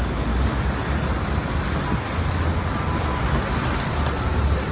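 Outdoor city street ambience: a steady low rumble of traffic, with a few faint short high chirps over it.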